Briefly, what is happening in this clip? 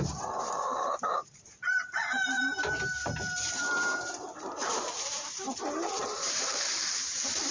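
Chickens clucking in the coop.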